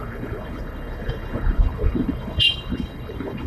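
Steady road and motor rumble heard from inside a small open passenger cart on the move, with scattered knocks and rattles. A short, high-pitched toot sounds just before two and a half seconds in.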